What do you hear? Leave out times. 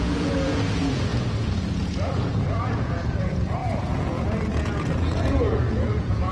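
Indistinct voices talking over a steady low engine rumble from vehicles in a drag-strip pit area.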